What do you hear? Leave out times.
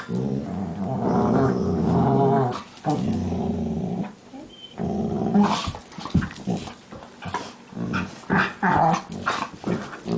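Two dogs play-fighting, growling almost without a break in long rumbling bouts. Several short, sharper and louder cries break in.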